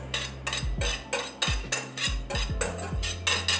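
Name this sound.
whisk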